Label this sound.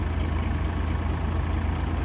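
tractor engine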